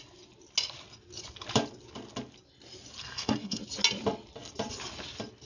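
Hands kneading and mixing raw fish pieces with salt and chili powder in an aluminium pot: irregular rustling and mixing with sharp knocks against the pot, the sharpest a little after three and a half seconds in.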